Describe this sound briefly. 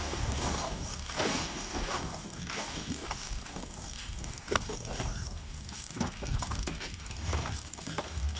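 Sea water lapping and slapping against the hull of a drifting jet ski, with wind buffeting the microphone.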